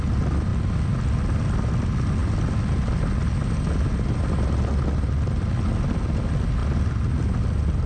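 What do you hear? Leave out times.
Single-seat turbine-powered experimental helicopter (Eagle R&D design) in flight, heard from inside its cockpit: a steady heavy rotor and engine drone with a thin steady high whine over it.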